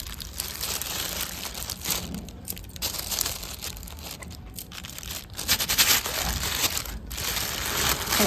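Clear plastic sheet crinkling and rustling irregularly under the hands as a steel bowl is pressed through soft dough and the dough is patted flat, loudest about six seconds in.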